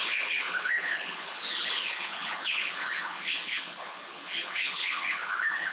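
Birds chirping: groups of short, quick high notes, some sliding down in pitch, with a brief lull a little after the middle.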